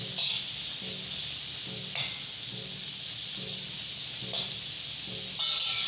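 Curry puffs deep-frying in hot oil in a metal wok: a steady sizzle, with a metal slotted spatula knocking and scraping against the wok several times as they are turned.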